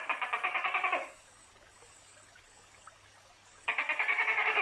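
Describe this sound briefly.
Tokay gecko calling.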